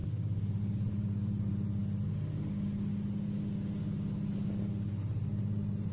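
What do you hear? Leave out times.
Aircraft engine droning steadily in level flight, heard from inside the cabin.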